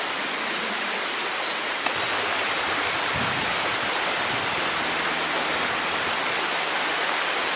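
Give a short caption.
Steady rushing of a forest stream.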